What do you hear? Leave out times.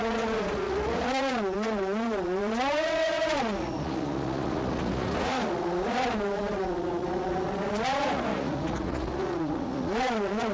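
Brushless motors and 5-inch propellers of an FPV racing quadcopter (Cobra 2206 2100KV motors) whining loudly, the pitch swooping up and down again and again with throttle changes.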